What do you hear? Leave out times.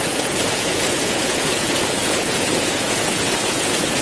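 Large waterfall: a steady, unchanging rush of falling water.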